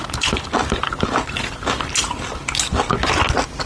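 Close-miked eating: people biting and chewing food, with crunching, heard as an irregular run of short sharp clicks and crackles.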